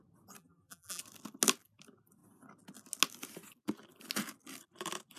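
Scissors cutting along the packing tape on a cardboard box: an irregular string of sharp snips and crackles as the blades work through the tape and cardboard.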